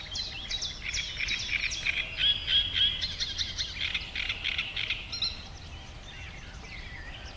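Birds singing and calling, a dense chorus of quick high chirps that thins out after about five seconds, over a faint low rumble.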